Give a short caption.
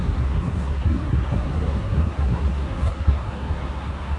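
12-inch exhaust fan running steadily: a low hum with an even rush of moving air.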